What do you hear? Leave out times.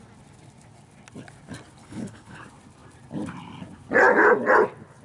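Puppies barking in short quick runs during rough play.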